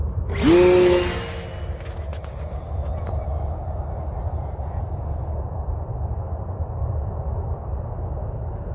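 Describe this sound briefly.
Small 1/2A glow engine on a free-flight model plane running at high revs close by.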